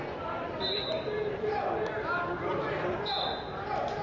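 Spectators chattering in a busy gymnasium, many voices overlapping, with two short high-pitched squeaks, about a second in and again near the end.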